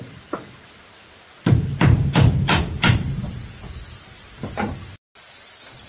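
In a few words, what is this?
hammer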